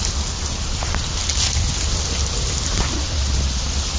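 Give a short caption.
Jalebi batter deep-frying in hot oil in a kadhai: a steady sizzle with small crackles and the odd sharper pop.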